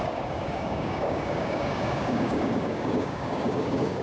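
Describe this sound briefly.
Long freight train of empty container flatcars passing close by at speed.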